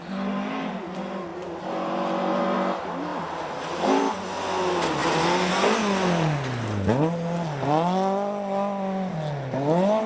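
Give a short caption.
Rally cars at full throttle on a special stage, one after another.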